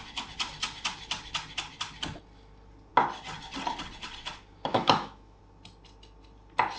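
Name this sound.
knife chopping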